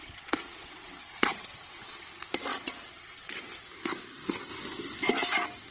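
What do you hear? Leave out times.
Steel spoon scraping and knocking irregularly against a metal cooking pot as chopped onions are stirred together with just-added ground spices (turmeric, cumin and coriander powder), mixing the masala into the frying onions.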